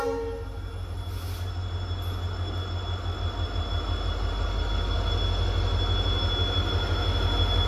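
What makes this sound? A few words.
train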